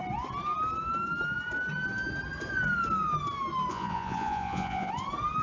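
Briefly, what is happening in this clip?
Emergency-vehicle siren wailing.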